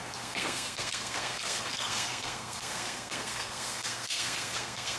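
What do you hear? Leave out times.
A Golden Retriever/Labrador mix puppy moving about on couch cushions and a blanket: scattered soft rustles and light taps of its paws and body against the fabric.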